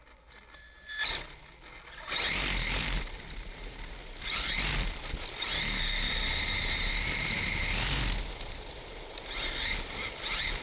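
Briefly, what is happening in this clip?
HPI E-Firestorm Flux RC truck driving hard: its brushless electric motor and gears whine as the speed rises and falls, over tyre and dirt noise, with rattling from a broken front wheel hub. It starts off quietly.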